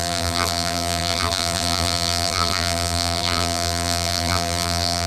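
Scallops frying in brown butter with thyme in a stainless steel pan, sizzling steadily, while a spoon bastes them with irregular clinks and scrapes against the pan.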